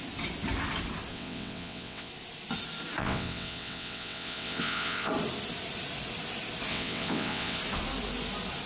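Automatic-loading CNC router's pneumatic cylinders firing as the panel is positioned: short rushes of released compressed air and clunks, in pairs about half a second apart every couple of seconds, over a steady hiss of machine noise.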